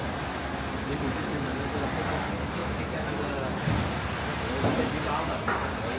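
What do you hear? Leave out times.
Steady hum of a factory test room full of running 3D printers, with voices talking in the background.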